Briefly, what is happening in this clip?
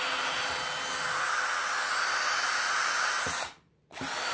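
Retrofitted DeWALT DW920 right-angle cordless drill/driver motor running off a Milwaukee M12 lithium battery, switched on and off in a series of trigger pulls.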